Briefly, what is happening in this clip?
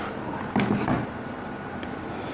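Handling noise from hands on the reel and its packaging.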